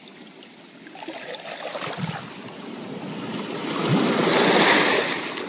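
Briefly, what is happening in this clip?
Ocean waves breaking and washing up a beach.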